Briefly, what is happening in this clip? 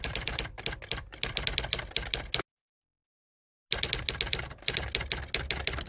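Typewriter keys clacking in quick runs.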